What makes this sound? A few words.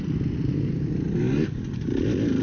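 dirt bike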